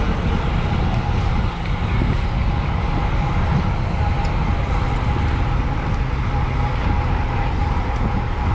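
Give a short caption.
Wind rushing over the microphone of a camera riding on a moving road bike, a steady low rumble throughout.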